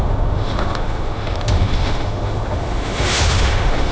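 Wind buffeting the camera microphone: a steady low rumble, with a brief louder hiss of noise about three and a half seconds in.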